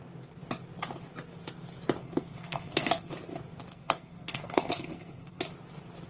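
Irregular light clicks and crinkles of handling noise close to the microphone, over a faint steady hum.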